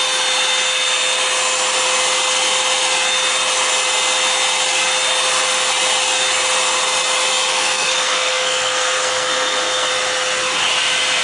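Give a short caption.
Revlon paddle-brush hair dryer running steadily on its high setting, a constant whir of the fan with a steady whine, as it is drawn through a section of hair.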